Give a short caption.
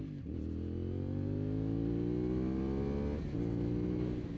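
2024 CFMoto 450SS parallel-twin engine, with a flashed ECU, accelerating from a standstill through the gears.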